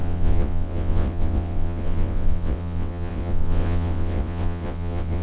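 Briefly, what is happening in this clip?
Toyota A90 Supra engine heard inside the cabin, pulling hard under acceleration on track.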